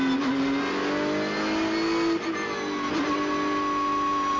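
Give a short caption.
Porsche 911 GT3 Cup race car's flat-six engine heard from inside the cockpit, its revs rising and falling again and again with the throttle and gear changes.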